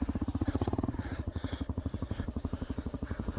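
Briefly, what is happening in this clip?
Honda CRF250L's 250 cc single-cylinder four-stroke engine running while the bike rides along a dirt trail, with a rapid, even beat of exhaust pulses.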